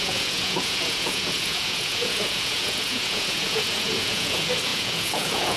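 Beef frying in a thick layer of hot oil in a large kazan: a steady, even sizzle with a few small pops and crackles.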